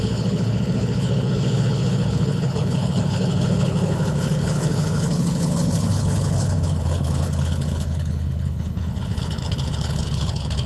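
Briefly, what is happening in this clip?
Engines of two custom pickup trucks driving slowly past.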